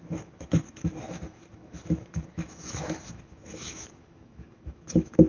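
A plastic sand tool knocking and tapping irregularly on a hard tabletop, about a dozen light taps, with soft scraping in the middle.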